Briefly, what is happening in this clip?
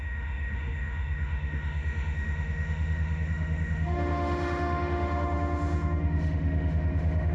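A level-crossing warning bell rings steadily.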